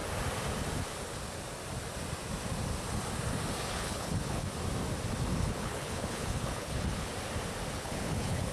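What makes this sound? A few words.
ocean waves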